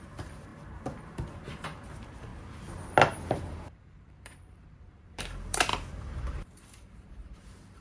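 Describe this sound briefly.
Wooden workpieces being handled on a workbench: scattered light taps and knocks.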